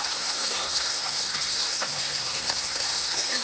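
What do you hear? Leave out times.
Water running steadily over a low step in a small pond, a continuous trickling splash.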